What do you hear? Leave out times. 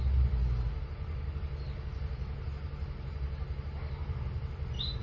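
Double-collared seedeater (coleiro) singing.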